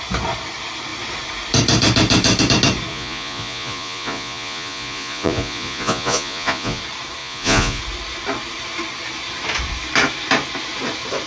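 Metal spoon stirring and scraping in a pan of simmering ramen, with a steady low hiss from the cooking. About a second in comes a quick rattle of about nine sharp taps of the spoon against the pan, and scattered single clinks follow.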